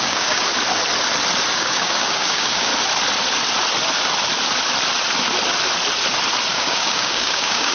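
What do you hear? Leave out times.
Small waterfall pouring down a rock face and splashing into a shallow pool, heard close up as a steady rushing hiss.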